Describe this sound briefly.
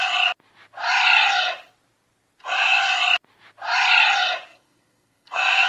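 Giant anteater calls.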